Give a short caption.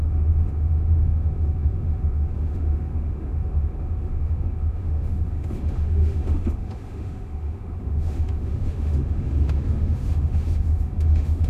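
Cabin noise inside a Jaguar I-Pace electric car driving slowly: a steady low rumble of tyres on the road, with a couple of faint clicks.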